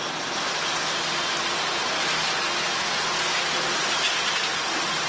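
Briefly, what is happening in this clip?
Liebherr R964 crawler excavator's diesel engine running steadily and loud under a harsh working noise.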